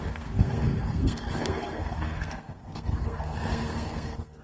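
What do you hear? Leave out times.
Water splashing and sloshing around a capsized plastic kayak as it is rolled back upright in shallow water.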